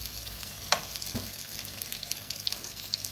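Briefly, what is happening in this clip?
Metal spoon stirring chicken frying in oil in an aluminium pot, scraping and knocking against the sides over a steady sizzle.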